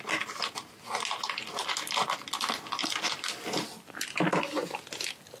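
Thin plastic packaging bag crinkling and rustling as hands lift a bagged camera accessory out of its cardboard box, with irregular small crackles and clicks.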